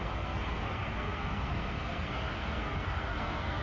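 Jet airliner engine noise: a steady rumble with a faint high whine over it.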